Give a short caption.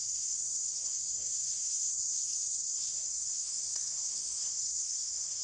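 A steady, high-pitched drone of insects in the trees, with scattered light clicks and rustles.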